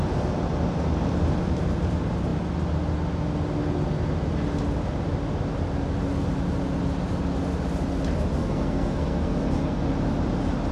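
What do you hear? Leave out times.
City bus under way, heard from on board: a steady engine drone with road noise.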